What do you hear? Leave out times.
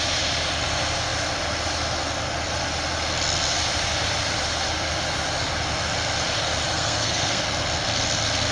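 Claas Lexion combine harvesters running steadily while harvesting: a constant engine and threshing-machinery drone with a steady hum, slowly growing a little louder.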